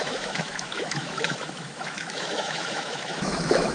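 Small lake waves lapping and splashing against a rocky shoreline and the side of an inflatable packraft, many small irregular splashes. About three seconds in it switches to wind rumbling on the microphone and paddle splashes as the packraft is paddled through the chop.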